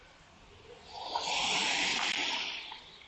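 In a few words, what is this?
car tyres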